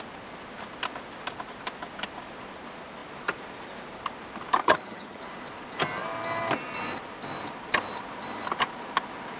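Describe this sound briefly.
Mostly near silence, with scattered light plastic clicks and taps from a car navigation head unit and its dash trim being handled.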